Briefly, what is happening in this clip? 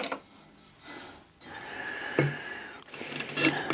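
An angle grinder with a cut-off disc runs.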